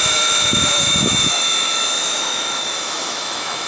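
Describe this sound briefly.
Blade mCP X V2 micro RC helicopter flying.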